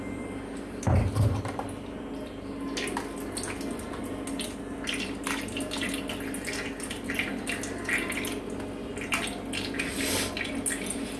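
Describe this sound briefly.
Coconut milk trickling and dripping through a steel mesh strainer into an aluminium pot.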